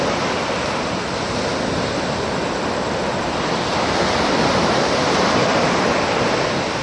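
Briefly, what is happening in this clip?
Ocean surf breaking.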